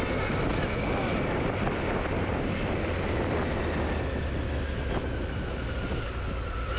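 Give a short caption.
Honda X4 motorcycle's 1284 cc inline-four engine running steadily while riding at street speed, with a dense, even rush of engine and road noise.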